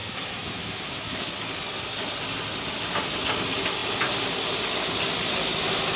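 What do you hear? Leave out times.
Tractor-drawn stone-picking machine at work, with a dense clattering rattle close by. After a sudden cut, the Tümosan tractor's diesel engine runs steadily and grows slowly louder as it draws near.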